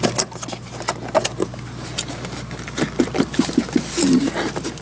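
Small plastic clicks and rustling from a car door's wiring-harness connector being unlatched and pulled apart by hand, with one sharp click about half a second in and a busier run of little clicks near the end.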